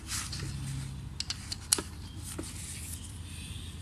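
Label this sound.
paper towel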